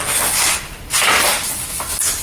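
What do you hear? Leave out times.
Loose sheets of printed paper rustling as they are handled and turned over, in several short bursts.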